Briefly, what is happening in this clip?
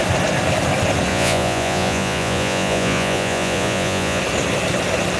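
Steady background hum and hiss with no changes.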